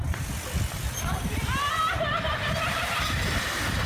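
Distant voices calling out in drawn-out, wavering tones over a steady low rumble.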